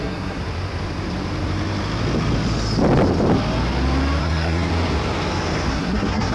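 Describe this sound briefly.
Motorcycle engine running, heard through a bike-mounted camera with wind buffeting its microphone.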